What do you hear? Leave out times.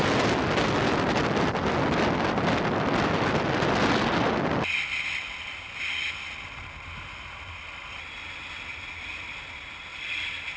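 Wind rushing over the microphone together with the roll of longboard wheels on asphalt during a fast downhill run.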